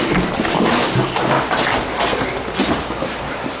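Footsteps of a person walking through a house with a handheld camera, about two steps a second, mixed with handling noise.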